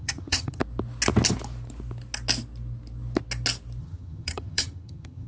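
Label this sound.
clicks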